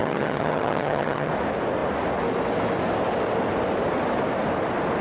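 Steady rush of interstate highway traffic: passing cars blending into one continuous noise.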